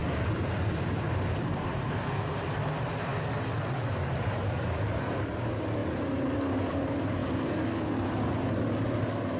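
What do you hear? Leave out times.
Midwest modified dirt-track race cars running in a pack, several engines going together in a loud, continuous din whose pitch wavers as the cars circulate.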